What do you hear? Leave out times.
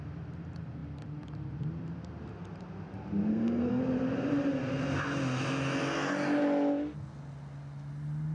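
BMW E46 3 Series Compact's engine driven hard on a race track.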